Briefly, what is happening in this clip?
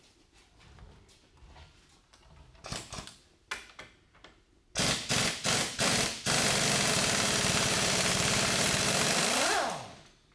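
Impact wrench hammering on the engine-mount bolts: a few short bursts.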